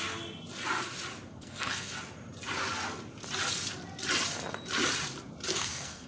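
Cow being milked by hand into a metal bucket: milk squirting into the milk already in the pail, a hissing swish with each squeeze of a teat, about one and a half a second.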